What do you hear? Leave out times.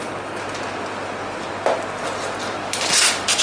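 Clear plastic wrapping crinkling in irregular bursts as it is peeled off an external hard drive enclosure by hand.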